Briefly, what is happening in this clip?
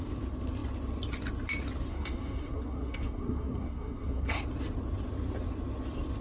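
Fried rice with beef, octopus and an egg sizzling on a hot grill pan, with metal spoons clicking and scraping against the pan as it is stirred.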